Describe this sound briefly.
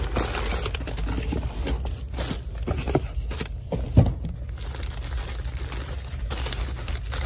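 Brown kraft packing paper and plastic wrap crinkling and rustling as items are lifted out of a shipping box.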